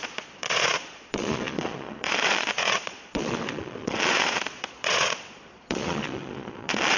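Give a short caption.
A 16-shot, 500-gram aerial multi-shot fireworks cake firing shot after shot.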